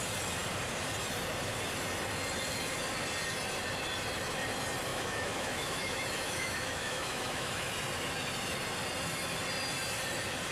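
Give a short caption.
Double-stack container train rolling past at speed: a steady, loud rumble of steel wheels on rail from the passing well cars, with a thin, wavering high wheel squeal running through it.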